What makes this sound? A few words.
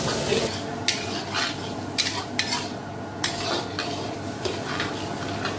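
frying onions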